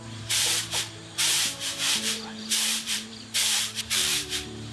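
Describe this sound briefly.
Uncooked rice being winnowed in a round woven bamboo tray.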